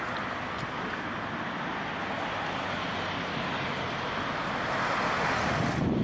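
Distant jet engine noise of a four-engined Boeing 747-400 freighter rolling along the runway after landing: a steady rushing noise that swells near the end, with wind buffeting the microphone.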